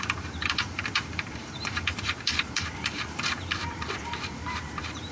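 Small sharp clicks and ticks in a quick, irregular run, thinning out over the last couple of seconds, as an oil drain plug is turned back into the oil pan by hand.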